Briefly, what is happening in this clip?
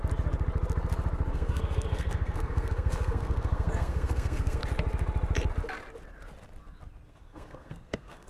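TVS Apache RTR 160 BS6's single-cylinder engine running at low revs as the motorcycle rolls slowly over a dirt track.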